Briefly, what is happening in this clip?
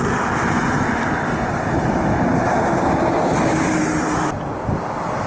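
Wind buffeting the microphone outdoors: an uneven, fairly loud rushing noise that rises and falls.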